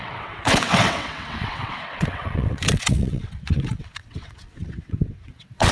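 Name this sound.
shotgun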